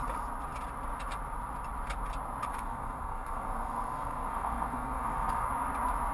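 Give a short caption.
Steady motorway traffic noise heard from inside a stationary car, with a low rumble and a few faint ticks.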